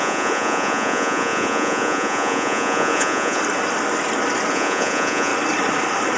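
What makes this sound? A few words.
machine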